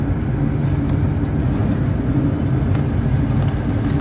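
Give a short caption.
Chicken and spice masala frying in oil in a metal pot while a metal slotted spoon stirs it, with a steady sizzle.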